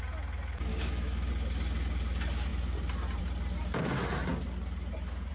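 A low engine running steadily at idle, with a couple of brief voices about three and a half seconds in.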